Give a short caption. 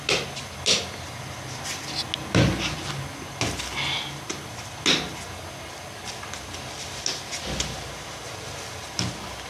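A series of short knocks and slaps, about fifteen, irregularly spaced over a low steady hum, some dull and some sharp.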